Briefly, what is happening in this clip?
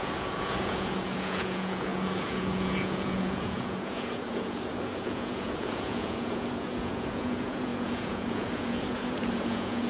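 Twin outboard motors on a Nimbus T11 running at speed, a steady engine drone with spray from the hull and wind on the microphone.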